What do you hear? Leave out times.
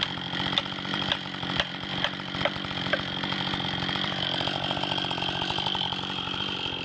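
Two-stroke chainsaw idling steadily.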